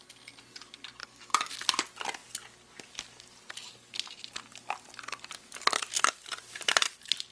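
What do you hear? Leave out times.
Dachshund biting and chewing crumbly dry dog treats off the floor, with sharp, irregular crunches.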